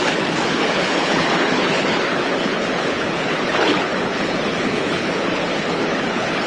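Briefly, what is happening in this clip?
Steady rushing ambience of running creek water.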